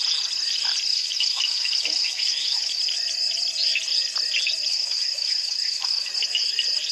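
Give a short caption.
Night chorus of insects: a steady high trilling with many short chirps over it, going on without a break.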